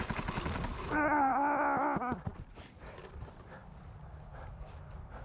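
Paintball marker firing rapidly for a couple of seconds, then a long shout, then scattered quieter shots from other paintball markers.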